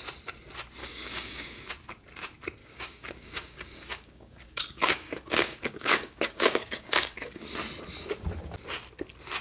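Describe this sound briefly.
A person biting and chewing crunchy raw fruit and vegetables close to the microphone. Steady crunching and chewing.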